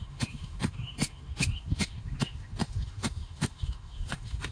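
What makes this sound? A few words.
bamboo tapping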